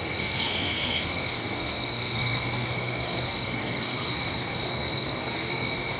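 A steady chorus of night-singing insects such as crickets, several high trills layered at different pitches and running without a break.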